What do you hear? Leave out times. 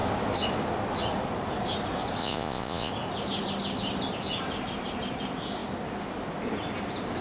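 Small birds chirping and trilling in the background, many short high calls scattered throughout, over a steady low hum of ambient noise.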